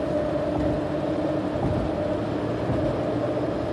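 Steady road noise heard from inside a moving car: tyre and wind noise with an even hum, no changes in speed.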